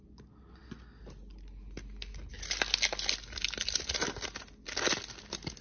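Foil wrapper of a 2019 Topps Chrome Update baseball card pack torn open and crinkled by hand, a dense crackling that starts about two and a half seconds in and runs for about three seconds.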